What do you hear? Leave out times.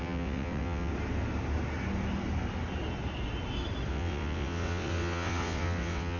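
Road traffic passing outside, a steady rumble and hiss of vehicles.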